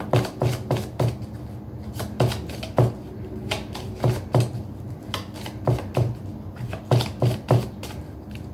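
A deck of tarot cards being shuffled by hand: an irregular run of short, light card clicks and slaps, a few each second.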